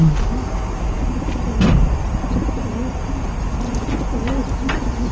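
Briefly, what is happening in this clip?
Many racing pigeons cooing in the crates of a pigeon transport truck.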